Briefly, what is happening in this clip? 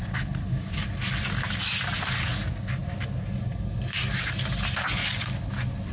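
Paper and card being handled: a CD booklet's pages turned and photo cards slid out and set down on a table, with scrapes and crinkles, over a steady low hum.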